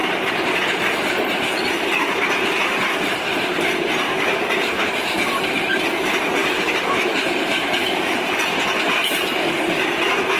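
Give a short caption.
A long loaded freight train's wagons rolling past close by: a steady, unbroken noise of steel wheels running on the rails.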